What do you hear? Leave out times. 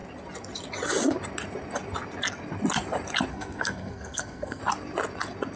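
Close-up wet chewing of rice and oily mutton fat curry: a continuous, irregular run of sticky mouth clicks and smacks, with louder clusters of bites now and then.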